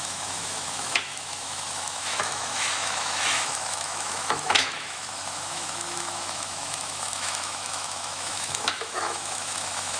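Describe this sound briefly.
Stacked, oiled discs of mufleta dough frying on a round electric griddle with a steady sizzle. A few sharp taps and clicks come through as the stack is pressed and shifted by hand and with a spatula.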